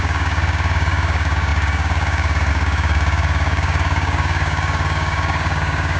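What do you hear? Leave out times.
Farm tractor engine running steadily under load as it pulls a ridging implement through tilled soil to form planting beds.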